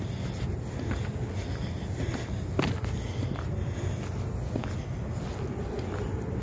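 Footsteps of one person walking on pavement partly covered with snow and ice, faint irregular steps over a steady low background rumble.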